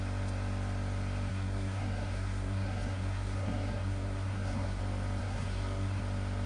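A steady low electrical hum, with a few faint clicks from a metal link watch bracelet being handled.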